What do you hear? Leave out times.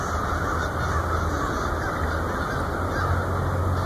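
A large flock of crows cawing together in a steady, distant din of many overlapping calls.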